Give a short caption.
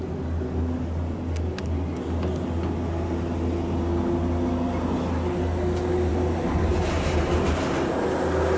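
Disney Skyliner gondola cabin running along its cable, heard from inside: a steady low hum and rumble, with a few light clicks.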